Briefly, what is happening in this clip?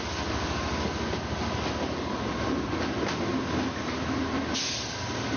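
Class 67 diesel locomotive's EMD two-stroke V12 engine working hard as it propels the train, heard close up from the next vehicle. Wheels click over rail joints and squeal thinly on curves throughout.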